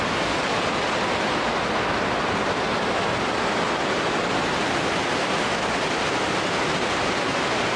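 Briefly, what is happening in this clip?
Steady rushing of the Capilano River in the canyon below, an even hiss of fast-flowing water.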